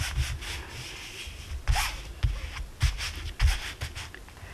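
Hands rubbing and pressing on the nylon fabric of a Clam Quick-Set screened shelter, smoothing down a freshly glued repair patch: a run of short rubbing strokes with a few dull thumps from about two seconds in.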